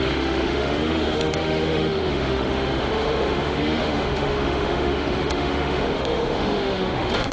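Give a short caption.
Kawasaki KLX110 pit bike's small air-cooled single-cylinder four-stroke engine revving up and down under riding load, its pitch rising and falling with throttle and gear changes.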